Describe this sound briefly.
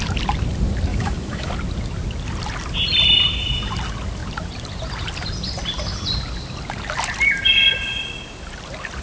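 A wilderness thunderstorm field recording.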